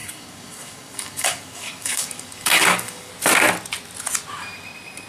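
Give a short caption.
Insulating tape and a plastic bag being handled at a workbench while a toroidal transformer winding is insulated: scattered crinkling, rustling and sharp clicks.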